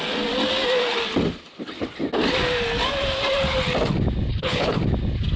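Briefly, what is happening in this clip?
Traxxas Wide X-Maxx RC monster truck's electric motor and drivetrain whining, rising and falling in pitch as the throttle is worked. Several sharp thumps of the truck landing off dirt jumps.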